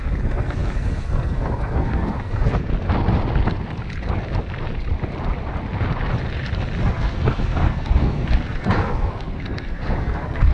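Wind buffeting a helmet-mounted camera's microphone, over the crunch and rattle of mountain bike tyres rolling across a loose, stony gravel track, with many small knocks from stones and the bike.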